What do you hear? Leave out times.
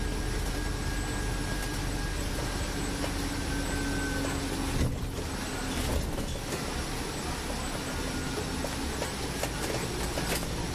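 Scania Citywide city bus driving, heard from the driver's seat.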